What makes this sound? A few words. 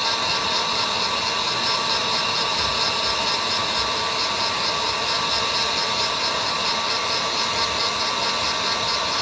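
heat gun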